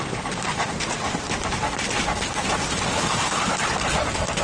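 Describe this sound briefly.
Pack goats' hooves and a hiker's footsteps on a rocky dirt trail, an irregular run of small steps and knocks, with leafy brush swishing against the goats' packs.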